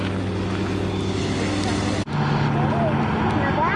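A motor running with a steady low hum that breaks off abruptly about two seconds in and resumes at a slightly different pitch.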